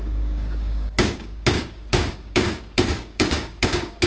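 Hand hammer striking steel: a steady run of ringing blows, about two a second, starting about a second in. It is knocking the bearing cups out of a tractor driveshaft's universal-joint yoke that has been cut through with a grinder.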